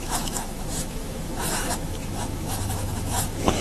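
Felt-tip marker (BIC Marking Pocket) drawing on paper: a few short, faint strokes as small marks are put down.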